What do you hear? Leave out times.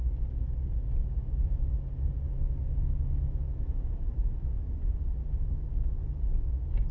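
A car driving slowly, heard from inside the cabin: a steady low rumble of engine and road noise.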